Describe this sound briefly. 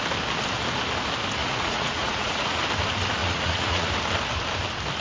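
Steady rain falling.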